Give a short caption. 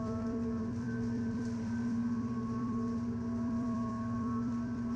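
Electric blower fan running steadily to keep a large plastic-sheet bubble inflated: a loud, even hum with a strong low tone and higher tones that fade in and out.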